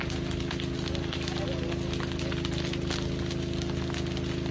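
A burning building crackling and popping, with scattered sharp snaps, over the steady drone of an engine running.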